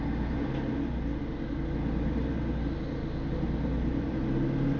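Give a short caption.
Mercedes-Benz Citaro G C2 articulated bus's diesel engine idling at a stop, a steady low hum.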